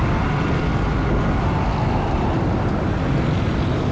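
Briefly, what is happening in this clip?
Motorcycle engine running steadily under the rider, with wind and road noise on the bike-mounted camera's microphone.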